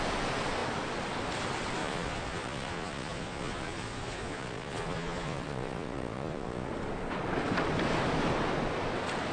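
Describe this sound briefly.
Small ocean waves breaking and washing up over wet sand between rocks: a steady rush of surf that swells louder several times as each wave comes in.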